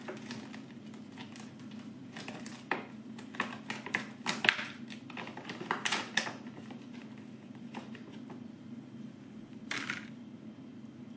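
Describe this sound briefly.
Stiff plastic packaging tray being handled and pried open.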